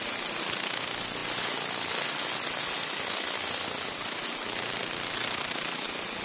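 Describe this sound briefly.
Ultrasonic vibrating sieve machine running: a steady rattling machine noise with a constant high-pitched hiss on top.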